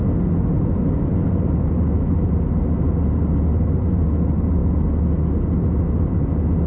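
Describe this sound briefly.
Steady cabin drone of an Airbus A321 airliner, heard from a window seat by the wing: engine noise and rushing air at a constant level, with a faint steady whine above it.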